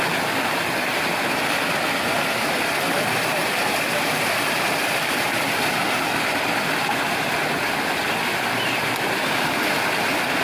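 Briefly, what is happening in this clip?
Steady rush of water from a small rock waterfall splashing into a pool.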